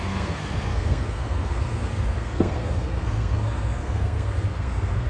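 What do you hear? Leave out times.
Low, steady rumble of street traffic.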